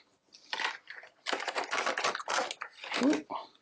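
Cut-down plastic insert trays and plastic miniatures knocking, clicking and scraping as they are handled and fitted into a cardboard game box: a run of short, irregular clicks and rustles.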